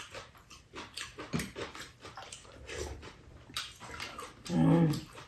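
Eating at the table: spoons clicking and scraping against a shared pan and bowls, with soft mouth sounds of eating, and one short voiced hum about four and a half seconds in.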